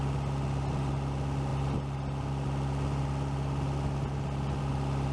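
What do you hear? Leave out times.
Freshly rebuilt 1641 cc Volkswagen Type 1 air-cooled flat-four engine, run on a bench outside the car, running smoothly at a steady speed with an even, unchanging note.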